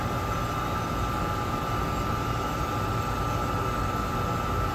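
Wire drum of a fast wire (molybdenum wire) EDM running in high speed mode, spooling the wire back and forth with a steady high whine over a low rumble.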